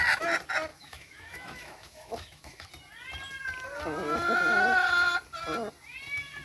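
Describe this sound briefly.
Hens clucking and giving drawn-out calls as they feed on split coconuts.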